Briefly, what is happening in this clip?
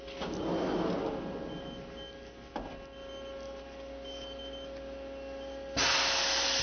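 2008 Haas EC-500 horizontal machining center going through a pallet change. A steady machine hum with several steady tones runs throughout.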